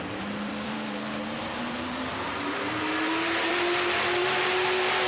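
Modified 4x4 pulling truck's engine revving at the starting line, its pitch climbing slowly and steadily, a little louder from about three seconds in.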